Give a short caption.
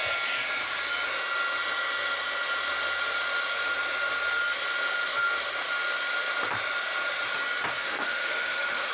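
Small handheld heat gun running steadily, its fan blowing with a thin steady whine, as it shrinks heat-shrink labels onto a cable.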